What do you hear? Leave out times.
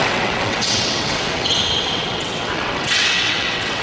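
Repeated scraping and swishing rushes, each starting suddenly, from a dancer's body and lead-coated gloves and shoes sliding and dragging across the floor.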